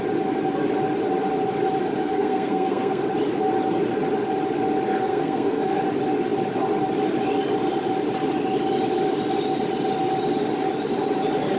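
A steady mechanical hum with one constant tone running under it, with faint high whines rising and falling in the second half.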